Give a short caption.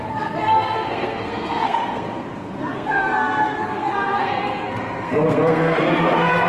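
Voices in a large, echoing hall: long, drawn-out, high-pitched calls or shouts.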